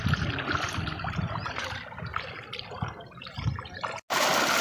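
Shallow water sloshing and trickling, with small splashes, as a fishing drag net is pulled through it. About four seconds in there is an abrupt break, then a much louder, continuous splashing of fish thrashing in the net.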